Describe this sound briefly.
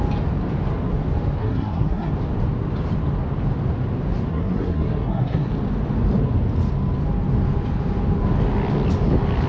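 Wind rushing over the microphone high on an open-air observation deck: a steady low rumble with faint thin tones drifting in and out.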